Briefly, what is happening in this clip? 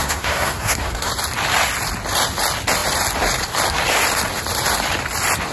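Footsteps walking through dry fallen leaves: a continuous, irregular crunching rustle step after step.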